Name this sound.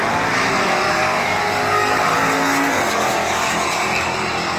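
race car engine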